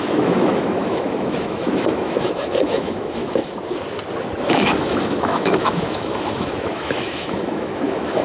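Irregular knocks and scrapes of a knife cutting mackerel open on a pier plank, over a steady wash of sea water.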